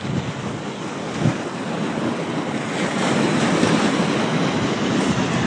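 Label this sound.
ocean waves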